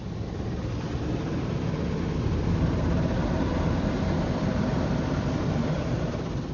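Mark VII touchless car wash spraying water at high pressure against the car, heard from inside the cabin as a steady rushing hiss over a low hum. It grows louder about half a second in as the spray passes along the side windows, and eases off near the end.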